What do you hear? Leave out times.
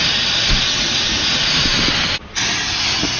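Aerosol can of insecticide spraying in two long sprays.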